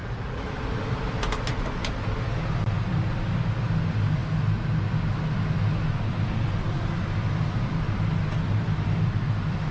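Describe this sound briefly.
John Deere 6155R tractor's six-cylinder diesel engine running steadily.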